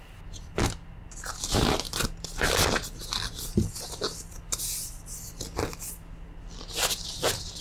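Thin disposable plastic glove crinkling and rustling as it is pulled on and fitted over the hand, in a series of short crackles, the loudest about two to three seconds in.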